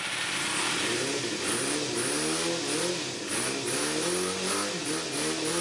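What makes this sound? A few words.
motorcycle engine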